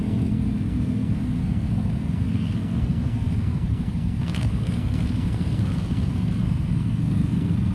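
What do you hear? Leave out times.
Motor scooters and motorcycles idling in stopped traffic: a steady low engine rumble.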